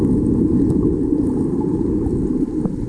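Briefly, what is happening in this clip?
Waterfall water churning into its plunge pool, heard underwater: a muffled, deep rumble of falling water and bubbles that rises and falls in loudness.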